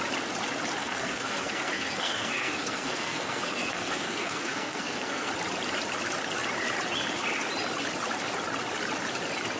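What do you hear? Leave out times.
Steady rushing noise like a running stream, even and unbroken, with faint short high-pitched chirps scattered through it.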